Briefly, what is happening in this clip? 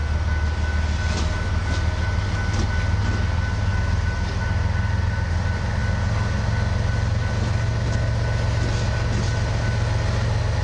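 Freight train rolling slowly past, its cars clicking and rattling over the yard track with a thin, steady high squeal from the wheels.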